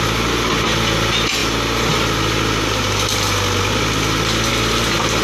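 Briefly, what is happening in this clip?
Case 580K backhoe loader's four-cylinder diesel engine running steadily under load while the backhoe bucket rips through brush.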